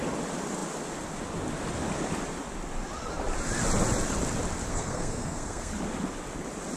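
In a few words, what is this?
surf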